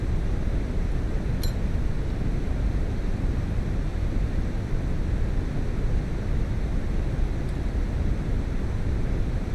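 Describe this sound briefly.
Steady low rumbling noise, like wind or handling noise on the microphone.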